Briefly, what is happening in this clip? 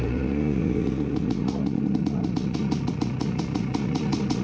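1982 Yamaha IT250 two-stroke single-cylinder dirt bike engine idling with its newly fitted Boyesen Power Reeds.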